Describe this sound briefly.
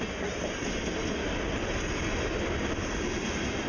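Coal cars of a freight train rolling steadily past, steel wheels rumbling over the rails.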